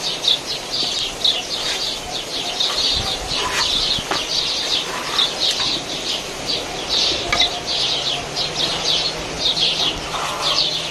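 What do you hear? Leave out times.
Birds chirping steadily.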